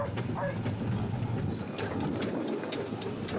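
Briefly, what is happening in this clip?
Steam traction engines running as they move slowly past, a steady low rumble and hum with scattered clicks, and voices in the background.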